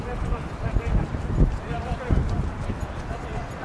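Voices of footballers calling out on an outdoor pitch, heard from a distance, with a few low thumps about one, one and a half and two and a quarter seconds in.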